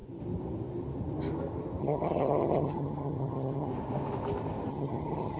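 Steady low rumble of a passing vehicle, with a single sharp click just after the start; it swells slightly a little past one and a half seconds in.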